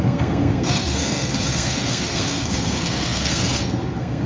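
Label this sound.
welder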